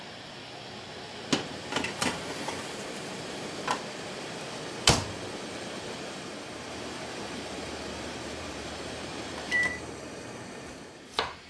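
A countertop oven-microwave being loaded and started: a baking tray clatters in, the door shuts with a loud clack, and a short single beep sounds as it is set going. Near the end come three or four knocks of a kitchen knife slicing garlic on a wooden cutting board.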